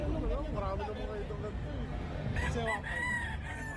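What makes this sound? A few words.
rooster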